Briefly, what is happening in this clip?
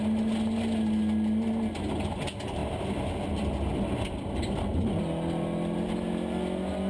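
Volvo 240 Group H rally car's engine heard from inside the cabin, running hard on a gravel stage with gravel and road noise underneath.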